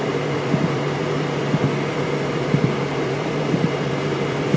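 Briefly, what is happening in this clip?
Steady fan-like whir and a low steady hum from a car amplifier driving a DL-14 dummy load through a dynamic burst test.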